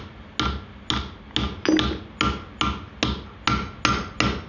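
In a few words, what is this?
hammer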